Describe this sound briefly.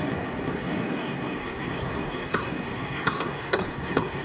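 Metal tongs clicking and scraping against a stainless steel bowl in two runs of quick clicks, as leftover marinade and capers are scraped onto zucchini on a hot gas grill, over a steady sizzling hiss.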